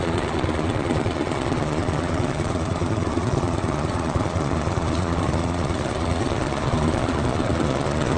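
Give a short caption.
A nearby engine running steadily at idle: a low, even hum.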